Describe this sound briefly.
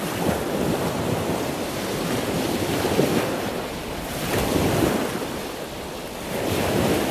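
Ocean surf.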